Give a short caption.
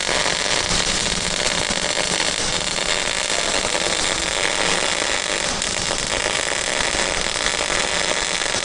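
Electric arc welding on the steel hull of a Churchill Mk IV tank.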